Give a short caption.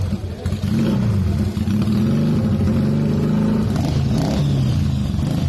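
Small Honda motorcycle engine running close by, idling steadily with small changes in revs.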